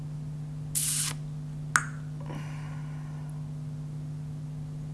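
A steady low hum, broken by a short hiss about a second in and a single sharp click just before two seconds.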